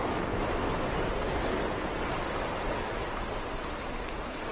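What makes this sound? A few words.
ocean water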